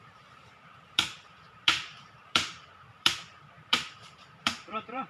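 A blade chopping into a tree trunk: six sharp strokes about two-thirds of a second apart, starting about a second in. The trunk is being cut open to reach a wild bees' nest for its honey.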